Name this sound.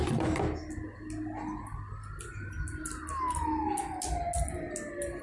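siren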